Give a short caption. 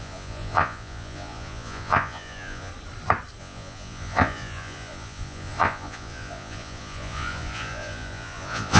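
Knife chopping plantain on a wooden chopping board.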